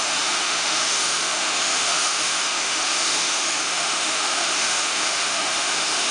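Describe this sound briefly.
Loud, steady hiss of steam from a standing steam locomotive, No. 53808, a Somerset & Dorset 7F 2-8-0.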